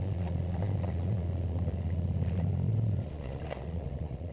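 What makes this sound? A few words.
ATV engine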